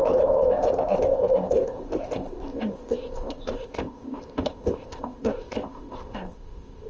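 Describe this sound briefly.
BERNINA 770 QE sewing machine running a blanket stitch through wool appliqué, a steady motor sound with rapid needle clicks.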